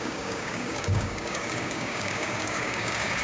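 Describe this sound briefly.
Model electric train running along the layout track: a steady whir and hiss of the motor and small wheels on the rails, with many light clicks throughout.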